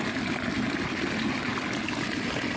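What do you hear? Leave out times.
Steady rush of water pouring over a bamboo-framed net fish trap.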